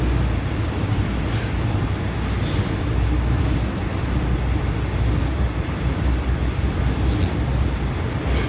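Toronto subway train running through a tunnel, heard from inside the car: a steady rumble of wheels on rails, with a brief high squeak about seven seconds in.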